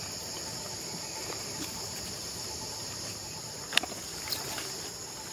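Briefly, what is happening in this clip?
Steady high-pitched drone of insects chirring.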